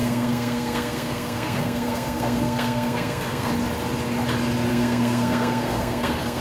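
Overhead Door model 100A garage door opener running the door, a steady hum from its old-style AC motor with faint ticks from the drive. It runs fairly quietly after a tune-up and a firm remount.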